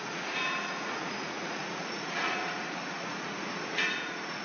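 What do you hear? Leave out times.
Automatic chocolate pillow packing machine running with a steady mechanical whir and a faint high whine, with a few short knocks and clatters from its mechanism now and then.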